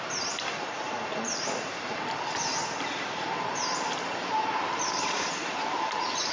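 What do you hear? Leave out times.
Outdoor ambience.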